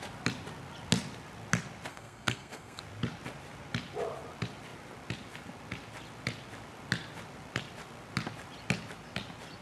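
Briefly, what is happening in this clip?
A size-one football being juggled with the feet.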